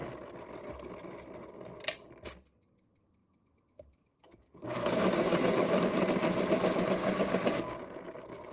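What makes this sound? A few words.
pencil sharpener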